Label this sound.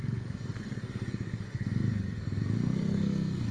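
traffic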